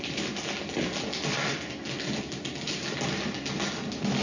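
A clear plastic bag crinkling and rustling in irregular crackles as a laptop is slid out of it.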